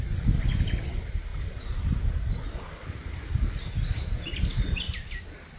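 Several small songbirds chirping and trilling, quick repeated high notes, over the rush of a fast-flowing river and a low, uneven rumble.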